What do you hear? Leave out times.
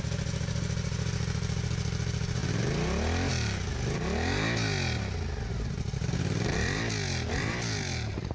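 Yamaha XSR700's parallel-twin engine idling through aftermarket exhausts.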